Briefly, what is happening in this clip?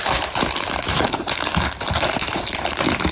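Plastic wrapper of a baseball card pack crinkling and tearing as it is peeled open by hand, a dense run of sharp crackles.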